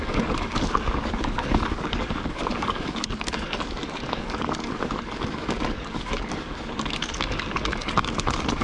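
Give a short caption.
Mountain bike rolling fast down a loose gravel trail: a steady crunch and rumble from the tyres, with frequent small knocks and rattles from stones and the bike's parts.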